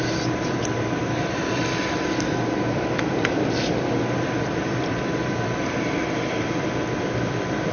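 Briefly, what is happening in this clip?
Steady machine hum of room ventilation and lab equipment, with a faint constant high tone.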